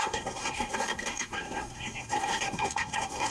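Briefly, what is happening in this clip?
A flock of chickens pecking grain from a feed trough, with a steady patter of pecks and scattered soft clucking.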